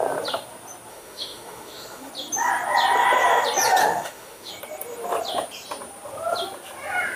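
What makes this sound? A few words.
rooster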